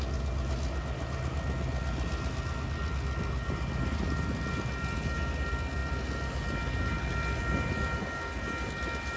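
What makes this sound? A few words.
freight train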